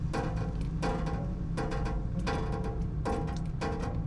Slomškov trg, Maribor - fountain, wind on water
minimalistic fountain with one water stream